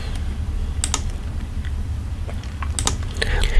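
A few sharp clicks of computer keyboard keys as a card number is typed in: a pair about a second in and a quick cluster near the end, over a faint low hum.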